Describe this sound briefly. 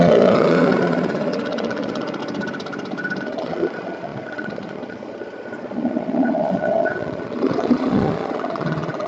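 Gas-powered backpack leaf blower running, its engine pitch wavering.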